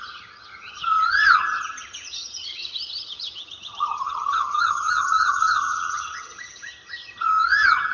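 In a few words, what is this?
cow, birds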